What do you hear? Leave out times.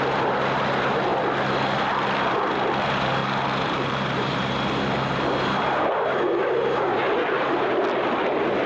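Eurofighter Typhoon's twin jet engines with afterburners lit.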